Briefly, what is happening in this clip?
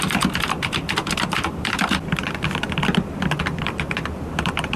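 Fast typing on an ROG Strix Scope II 96 Wireless mechanical keyboard with ROG NX Snow switches and sound-dampening pads inside: a dense, steady patter of keystrokes.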